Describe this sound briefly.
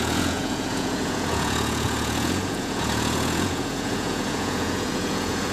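Massey Ferguson 241 DI tractor's three-cylinder diesel engine running hard under load as the tractor churns through deep mud to pull itself free.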